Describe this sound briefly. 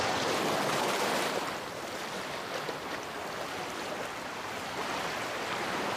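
Ocean surf washing onto a beach, from a film soundtrack.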